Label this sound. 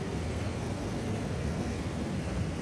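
creek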